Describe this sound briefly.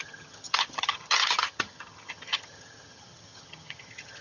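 Loose pearl beads clicking against one another and the tray as they slide off a necklace strand and are pushed around by hand. The clicks are sharp and irregular, about a dozen of them, some in quick pairs, with quiet gaps between.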